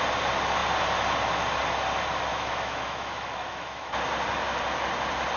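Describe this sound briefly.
Trains standing at a station platform with their equipment running.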